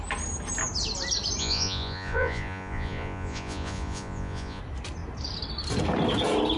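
Small garden birds chirping and singing in short, high phrases, over a low steady outdoor rumble. A brief louder noise comes near the end, around when the gas barbecue's lid is swung open.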